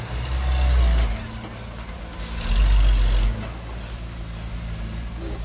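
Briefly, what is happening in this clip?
Heavy diesel engines of a bulldozer and dump truck running and working, the rumble swelling and easing several times.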